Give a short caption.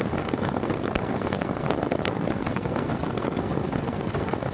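90 mm electric ducted fan of an RC model jet running at steady speed, a loud rushing of air with a heavy rumble.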